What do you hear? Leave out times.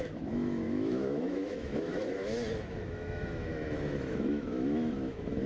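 Dirt bike engine at race pace, revving up and falling back over and over as the rider accelerates, shifts and backs off through the track's straights and turns.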